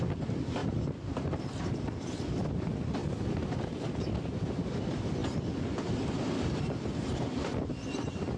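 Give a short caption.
InterCity 125 (HST) train running at speed, heard from an open window of a Mark 3 coach: a steady rumble of wheels on rail with irregular clicks, a low steady hum, and wind rush.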